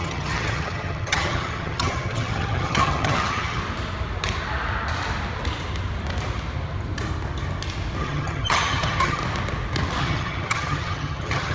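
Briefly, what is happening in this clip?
Badminton rally: rackets hitting the shuttlecock in sharp, irregularly spaced cracks, with players' footfalls on the court, over a steady low hum.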